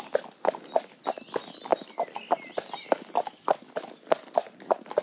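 A horse's hooves clip-clopping on a tarmac road at a walk, in an even rhythm of about three to four strikes a second.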